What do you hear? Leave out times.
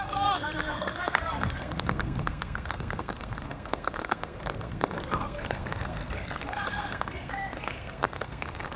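Live pitch sound of an amateur football match: players shouting to one another a few times, over a steady patter of running footsteps on artificial turf.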